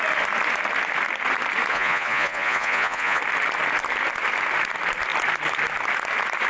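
A large theatre audience applauding steadily in a standing ovation, a dense, continuous clapping.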